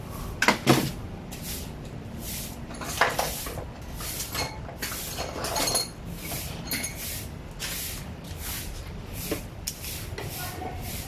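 Metal parts and tools being handled during e-bike front fork and headset work: a few sharp metallic clinks and knocks, the loudest about half a second in, more around three and five and a half seconds in. Through the later part there is a faint, regular scraping about twice a second.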